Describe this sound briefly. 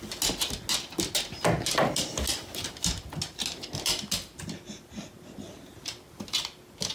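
A dog working at an interactive treat toy on a wooden floor.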